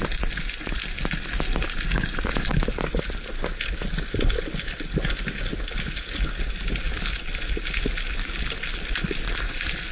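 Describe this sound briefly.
Underwater sound as picked up by a diver's camera over a coral reef.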